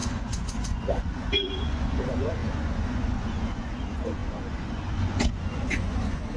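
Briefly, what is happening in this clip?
Street traffic noise, a steady low rumble of engines.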